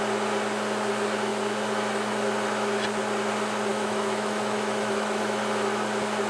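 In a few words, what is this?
machinery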